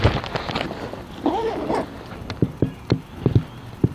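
Light, irregular clicks and knocks, about seven of them in the second half, after a brief squeak about one and a half seconds in; no engine is heard running.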